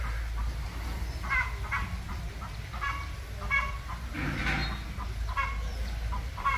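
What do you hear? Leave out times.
Chickens clucking: short calls come and go throughout, over a low steady rumble.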